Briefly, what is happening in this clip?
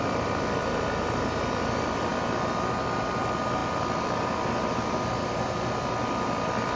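2012 Rheem 4-ton heat pump's outdoor unit running steadily in cooling mode: the even rush of the condenser fan with a steady hum under it.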